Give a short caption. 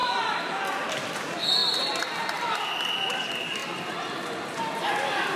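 Voices and chatter echoing in a large gymnasium.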